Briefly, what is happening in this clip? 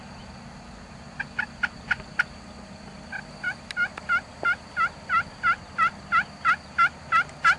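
Wild turkey yelping.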